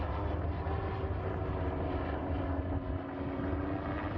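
Gyrocopter in flight, its propeller engine droning steadily, the pitch sagging slightly and then rising again near the end.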